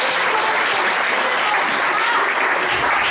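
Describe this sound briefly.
Audience applauding steadily right after a held band note ends, with crowd voices mixed in.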